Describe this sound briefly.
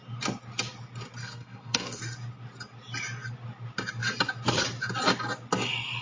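Metal fork and spoon clinking and scraping against a metal pot as instant noodles are lifted out, in scattered short clicks and scrapes, with a steady low hum underneath.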